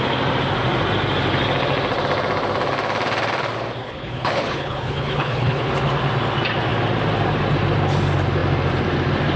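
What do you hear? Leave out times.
Big decorated trucks driving in slowly, their diesel engines running.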